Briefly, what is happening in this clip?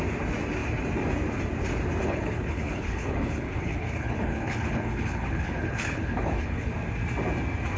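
Nankai 8300 series electric train running steadily at speed, heard from inside the leading car: a continuous rumble with irregular clicks and clacks of the wheels over rail joints.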